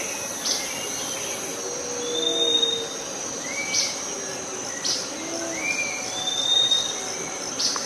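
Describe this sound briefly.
Forest ambience.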